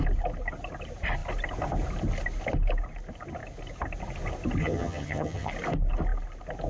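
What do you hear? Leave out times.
Kayak paddling on calm water.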